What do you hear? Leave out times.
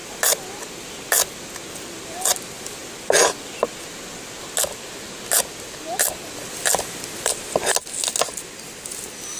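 Large cleaver chopping shallots on a wooden board.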